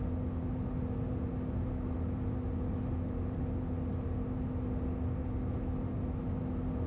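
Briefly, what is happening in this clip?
Airbus A319 cabin noise in flight, heard from a seat over the wing: a steady rush of air with a low engine drone.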